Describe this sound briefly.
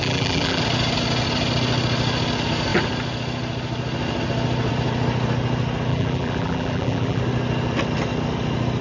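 Timbery M100 portable band sawmill's small gasoline engine running steadily.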